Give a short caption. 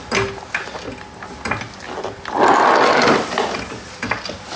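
Car jack being worked to lift the car.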